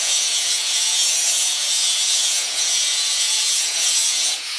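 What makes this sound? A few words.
grinder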